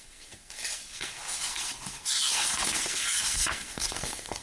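Pages of a picture book being handled and turned: paper rustling, loudest about two seconds in, among scattered soft clicks and knocks.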